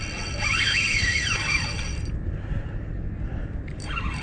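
Fishing reel whining under load while a hooked barramundi is fought: a high whine that rises and falls in pitch for about two seconds, stops, and starts again near the end.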